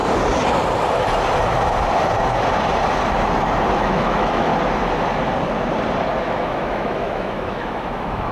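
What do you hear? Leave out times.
Intermodal container freight train passing at speed: the wagons' wheels make a rhythmic clickety-clack.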